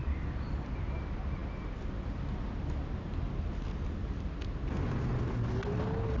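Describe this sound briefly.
Ninebot ES2 electric kick scooter riding past close by.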